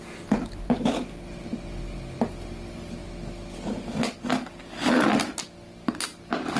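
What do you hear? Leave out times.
Cardboard box being handled and turned over, giving irregular scrapes, taps and rustles of cardboard and packing tape, over a faint steady hum.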